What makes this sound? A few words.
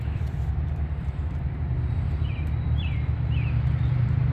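vehicle engine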